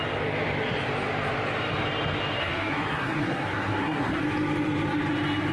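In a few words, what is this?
aquarium pump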